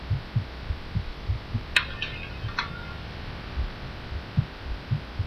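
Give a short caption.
A woman's fast heartbeat, a steady run of low thumps over a background hum and hiss, recorded while she was sick after taking cough medicine.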